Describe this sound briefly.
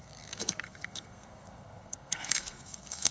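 Pocket knife scraping and cutting insulation off wire, with scattered small metallic clicks and scrapes as the bared wire strands are handled.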